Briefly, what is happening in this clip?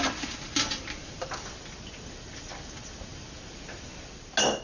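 Water poured out of glass canning jars of sliced jalapeños through a plastic colander into a stainless steel stock pot.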